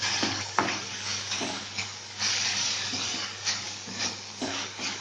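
Wooden spatula stirring and scraping drumstick leaves and grated coconut around a metal kadai, in repeated uneven strokes against the pan, over a light sizzle as the poriyal fries dry once its water has cooked off.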